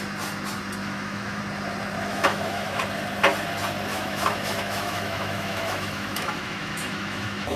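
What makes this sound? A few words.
washing machine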